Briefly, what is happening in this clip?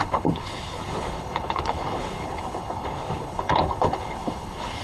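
Plastic dash trim around a 2004 Chevrolet Silverado 2500HD's instrument cluster being pulled off by hand: sharp snaps at irregular intervals as its retaining clips pop free, with plastic creaking and rattling between them.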